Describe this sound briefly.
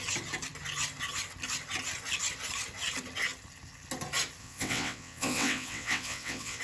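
A flat metal spatula stirring and scraping thick onion gravy in a frying pan while the gravy sizzles and bubbles.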